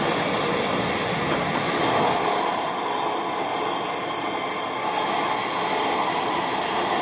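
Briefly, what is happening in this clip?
An electric commuter train running at speed, heard from inside the passenger car.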